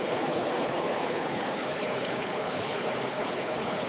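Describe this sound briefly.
Steady rush of airflow and engine noise on an airliner flight deck on final approach, with the landing gear down, under a faint steady hum.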